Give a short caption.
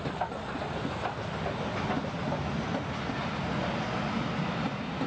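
LMS Jubilee class three-cylinder 4-6-0 steam locomotive hauling a train of coaches, approaching and passing, growing steadily louder.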